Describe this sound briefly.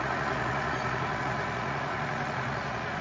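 Ford 6600 tractor's three-cylinder diesel engine running steadily.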